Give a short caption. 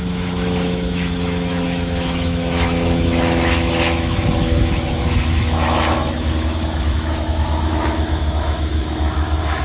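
A propeller aircraft drones overhead.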